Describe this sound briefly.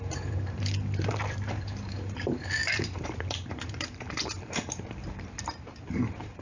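Close-miked eating: chewing and biting, with cutlery clinking and scraping on plates in many scattered sharp clicks.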